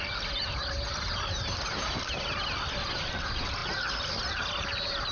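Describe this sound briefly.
A chorus of wild birds: many short calls overlapping and repeating without a break, with a faint steady tone underneath.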